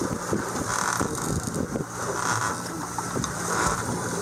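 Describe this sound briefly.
Wind buffeting the microphone in uneven gusts over the steady low hum of a boat's Suzuki outboard engine idling.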